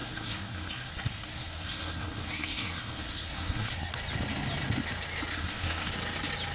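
Lions feeding at a kill, chewing and crunching on meat and bone in irregular knocks, with a couple of sharp cracks a little past halfway.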